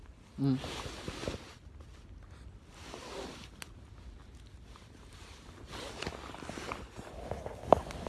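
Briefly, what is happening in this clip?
Rustling and crinkling right at the phone's microphone.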